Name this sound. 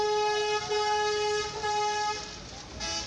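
vehicle horn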